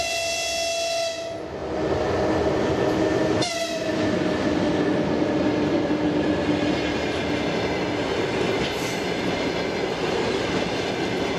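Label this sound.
passenger train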